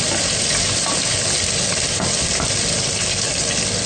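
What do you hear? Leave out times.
Sliced onions sizzling in hot oil in a nonstick pot as a wooden spoon stirs them, with scattered taps and scrapes of the spoon against the pan.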